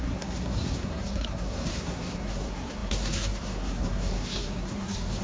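Raspberry leaves and canes rustling and crackling irregularly as a hand pushes through them, over a low steady rumble.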